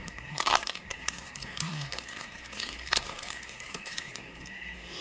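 Rustling and crinkling handling noises, with several short sharp clicks and crackles, over a faint steady high-pitched tone.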